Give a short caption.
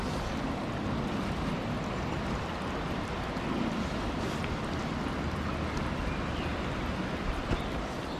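Steady rush of a mountain stream flowing over a stony bed.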